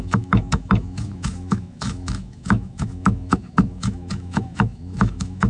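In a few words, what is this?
cooking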